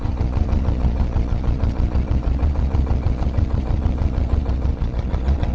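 A narrowboat's diesel engine running steadily while cruising, with an even, rapid beat.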